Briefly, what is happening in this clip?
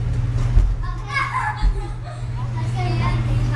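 Children's voices and shouts in a busy play area, heard from inside a plastic play tube, over a steady low hum.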